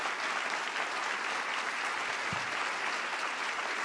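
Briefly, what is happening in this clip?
Steady, sustained applause from a large audience, with a few faint voices audible in it.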